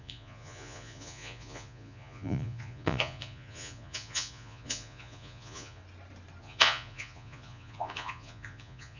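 Tableware clinking during a meal: a metal spoon stirring and tapping in a glass bowl, with chopsticks on a plate, as scattered sharp clicks, the loudest about six and a half seconds in. A steady low hum runs underneath.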